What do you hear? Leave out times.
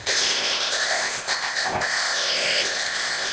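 Large plastic toy dump truck being pushed across a tiled floor, its hard plastic wheels rolling and rattling in a steady, rough grinding noise.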